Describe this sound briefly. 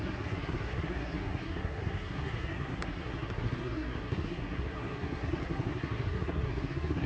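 Twin-turboprop military transport aircraft running its engines on the runway.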